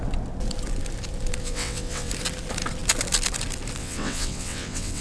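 Burning firewood crackling and popping in dense, irregular snaps over a steady low rumble.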